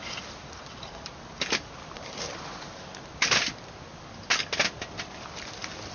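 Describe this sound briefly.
Wood fire crackling and popping in a small perforated metal fire pot: irregular sharp pops and snaps, in clusters, some of them loud.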